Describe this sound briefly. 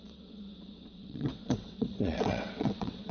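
Screwdriver with a T20 Torx bit driving a screw into the plastic dome light housing.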